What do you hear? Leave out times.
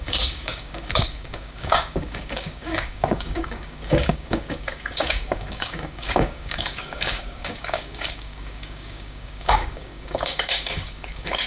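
Soft, wet slime being squished and worked by hand, giving many irregular sticky clicks and pops.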